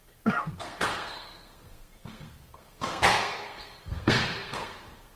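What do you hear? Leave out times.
A squash ball is struck by rackets and hits the court walls during a rally.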